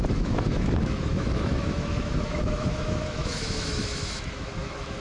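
Wind buffeting the microphone of a moving bicycle, a loud steady rumble over the rolling of tyres on a paved path, with a faint whine that slowly drops in pitch.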